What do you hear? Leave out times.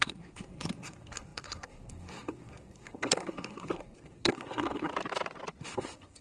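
Handling noise from reassembling the plastic case of a Commodore 1084S CRT monitor.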